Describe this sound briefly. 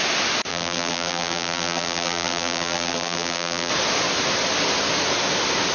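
Small waterfall pouring over boulders into a plunge pool: a loud, steady rush of falling water.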